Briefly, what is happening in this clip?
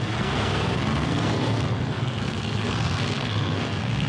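Several demolition derby cars' engines revving hard, their pitch rising and falling as they are floored and let off, with a few sudden crashes of car bodies slamming into each other.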